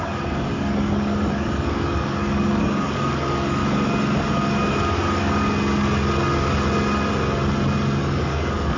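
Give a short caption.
A charter fishing boat's engine running steadily at cruising speed, with the rush of water from the hull and wake.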